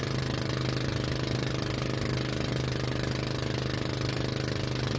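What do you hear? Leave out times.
Motorboat engine running steadily at a constant speed while towing a banana boat, its pitch and level unchanging.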